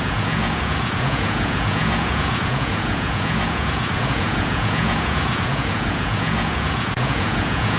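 Crickets chirping: a high, thin chirp in short, evenly spaced pulses, with a louder chirp about every second and a half, over a steady low rumble.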